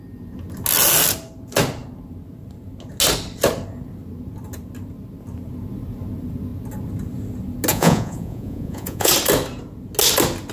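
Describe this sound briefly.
Oliver No. 5 typewriter typing in irregular runs of keystrokes, its downstrike typebars snapping onto the platen.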